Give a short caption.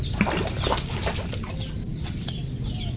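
Small birds chirping in a fast, unbroken run of high falling notes.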